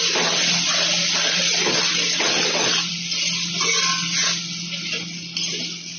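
Spiced potatoes and prawns sizzling in oil in a wide metal kadai while a steel spatula stirs and scrapes against the pan, over a steady low hum. The masala is being fried down (kashano). The stirring strokes grow fainter and sparser about halfway through.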